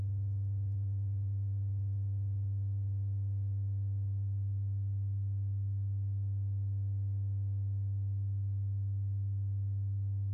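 Experimental drone from a cassette tape recording: one very loud, deep, unchanging tone with fainter higher overtones stacked above it, held steady throughout.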